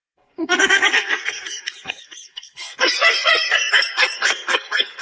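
Someone snickering: a rapid run of short, high-pitched laughs starting about half a second in, easing off, then a second, louder run about three seconds in.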